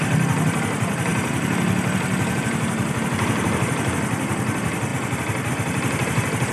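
Honda XRM 125 FI's single-cylinder four-stroke engine idling steadily, running quietly after an overhaul.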